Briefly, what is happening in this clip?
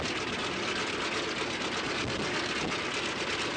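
The left engine of an Ilyushin Il-14T, a Shvetsov ASh-82T fourteen-cylinder radial piston engine, running steadily and loudly with no change in speed.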